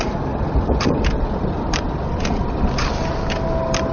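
Outdoor ambience: a low, steady rumble with sharp snaps at irregular intervals, roughly every half second.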